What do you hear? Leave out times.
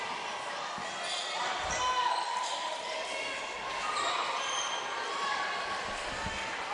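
A basketball dribbled on a hardwood gym floor.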